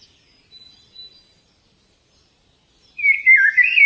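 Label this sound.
bird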